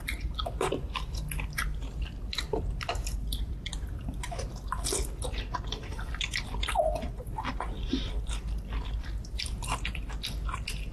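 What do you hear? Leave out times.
Close-miked chewing and biting of garlic butter prawns and baby corn, with irregular sharp crunches and wet mouth clicks.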